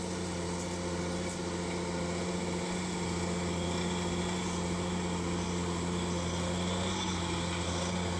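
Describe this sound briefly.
John Deere 7830 tractor's six-cylinder diesel engine running steadily under load while pulling a five-shank ripper through dry soil, heard from across the field.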